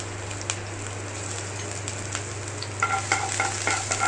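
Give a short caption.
Chopped garlic and ginger sizzling in hot oil in a nonstick kadai, over a steady low hum.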